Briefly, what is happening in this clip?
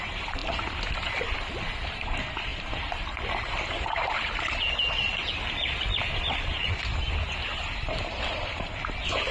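Thick, wet pond mud squelching and splashing as a person wades and gropes through it by hand, with scattered splats and slaps as fish are pulled out and thrown.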